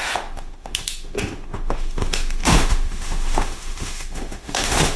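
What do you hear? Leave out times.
Clear plastic shrink-wrap being torn and crumpled by hand off a box of trading cards: irregular crinkling and tearing rustles that stop and start.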